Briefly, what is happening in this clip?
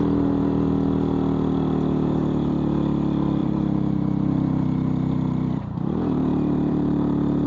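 Motorbike engine running steadily while riding.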